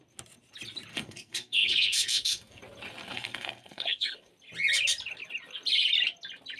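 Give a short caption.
Budgerigars chattering.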